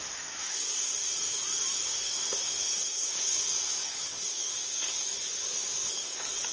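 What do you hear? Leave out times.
Small rechargeable electric air pump inflating an air mattress: a steady, faint hiss of rushing air with a thin high whine under it.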